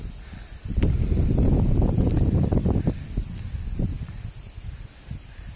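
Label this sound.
wind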